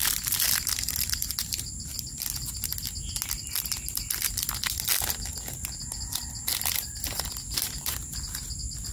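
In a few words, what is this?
plastic packet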